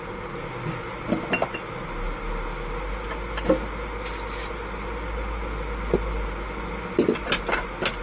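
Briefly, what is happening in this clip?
Scattered light clinks and knocks of glass jars and kitchenware being handled.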